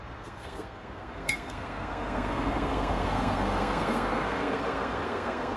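A single sharp clink of cutlery against a plate, with a short ring, about a second in. Behind it, steady road traffic noise swells and fades through the middle.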